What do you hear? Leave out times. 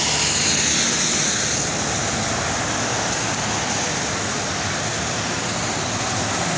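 Road traffic passing close by: a steady rush of tyre and engine noise from cars and trucks.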